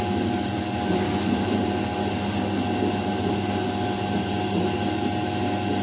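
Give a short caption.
Steady droning hum with a rumble underneath, holding several constant tones at an even level throughout.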